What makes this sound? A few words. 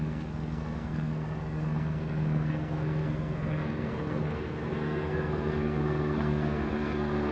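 aircraft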